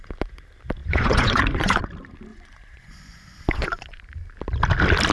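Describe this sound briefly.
A scuba diver's regulator venting exhaled air as bubbles.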